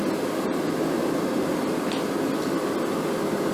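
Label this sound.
hammer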